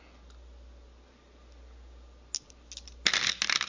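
Glass marbles clicking against each other and a plastic tray as a hand sets them into it: a single click about two and a half seconds in, then a quick run of clicks near the end.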